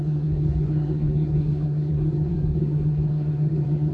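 Airbus A320 airliner humming steadily: one unchanging pitched drone with its overtones over a low rumble, with no rise or fall.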